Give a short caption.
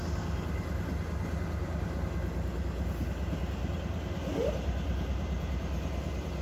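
Union Pacific freight train passing close by: diesel locomotives running with a steady low rumble, and empty covered hopper cars rolling past on the rails.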